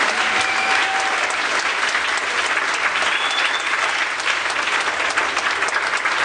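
Theater audience applauding: steady, dense clapping from a seated crowd.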